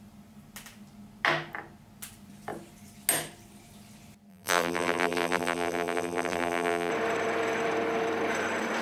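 A few light knocks and clinks of aluminium parts being handled. About four and a half seconds in, a steady, loud machining sound starts suddenly: a milling machine spindle running as a small drill cuts into a solid aluminium block.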